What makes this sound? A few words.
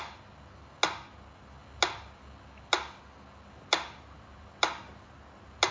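metronome, cat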